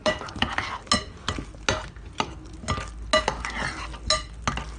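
Wet paratha dough being mixed by hand in a cut-glass bowl: soft stirring and squishing, broken by several sharp clinks against the glass that ring briefly.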